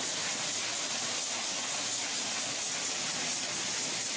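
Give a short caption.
Rotary egg-breaking machine running: a steady hissing machine noise with a fast, fine rattle, unchanging throughout.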